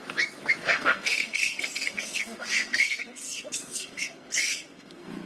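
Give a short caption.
Macaques screaming during a scuffle, a young monkey being grabbed and pinned by an adult.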